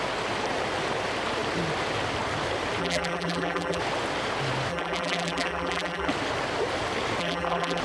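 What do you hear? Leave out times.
Small rocky stream running steadily, its water rushing over stones and ice.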